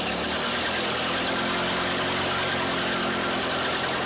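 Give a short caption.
1945 Farmall H's four-cylinder gasoline engine running steadily, driving the newly fitted 12-volt alternator, which is charging the battery.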